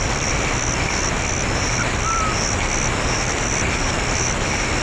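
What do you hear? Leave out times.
Forest insect chorus: a steady, high pulsing trill over a soft background hiss, with a couple of faint short bird chirps.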